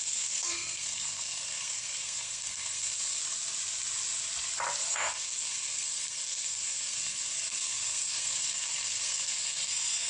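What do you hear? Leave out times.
Chopped spinach sizzling in hot oil with fried onion and garlic in a stainless steel pan, a steady hiss. A spatula stirring the greens knocks against the pan a few times.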